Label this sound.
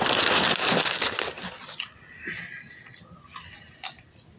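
popcorn bag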